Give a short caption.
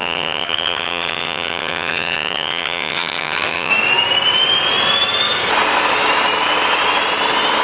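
An evacuation alarm sounding a whoop.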